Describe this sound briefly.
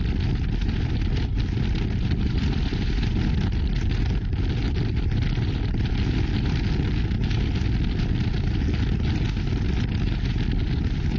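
Powerboat running steadily at speed across choppy water: an engine drone under a heavy, even rumble of wind on the bow-mounted camera's microphone.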